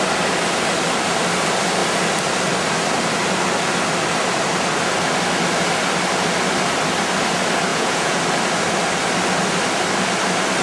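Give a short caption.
Small waterfall on the Govdajohka river pouring into a rocky pool, with the river rushing over the stones below it: a loud, steady rush of water.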